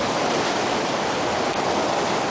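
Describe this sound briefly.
Ocean surf.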